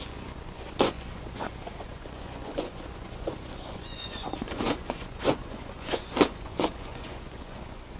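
Super Z tire chain being pulled and worked by hand around a truck tire: scattered clinks and clicks of the chain every second or so, with rustling between them.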